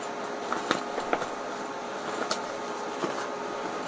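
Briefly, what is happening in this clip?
Hands handling a nylon tactical backpack: fabric rustling and scattered light clicks of straps and buckles.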